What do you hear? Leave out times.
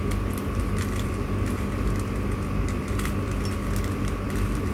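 Irregular light plastic clicks of a Rubik's-type puzzle cube being turned by hand, over a steady hum.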